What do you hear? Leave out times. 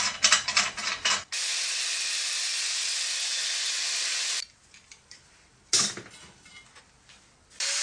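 Metalworking sounds in several short cuts. First scraping and clicking of hand tools on metal.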